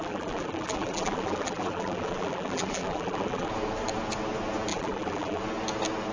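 Computer mouse clicking in scattered single and paired clicks, heard over a steady electrical hum.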